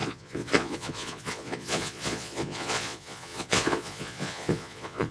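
Plastic shrink wrap being pulled off a cardboard box and crumpled by hand: a dense, irregular crinkling and crackling with a few sharper snaps.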